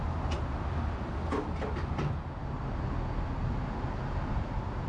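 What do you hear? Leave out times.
Gas pump filling a pickup truck: a steady low rumble and rush.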